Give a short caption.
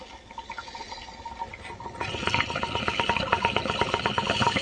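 Water in a glass beaker bong bubbling as smoke is drawn through it. It starts as faint, sparse bubbling.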